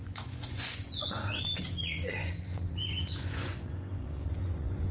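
Small birds chirping: a run of short, bending calls between about a half and three and a half seconds in, over a steady low hum, with a few light clicks.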